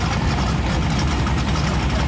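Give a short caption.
A white Pontiac Firebird's engine idling with a low, pulsing rumble as the car creeps past at walking pace.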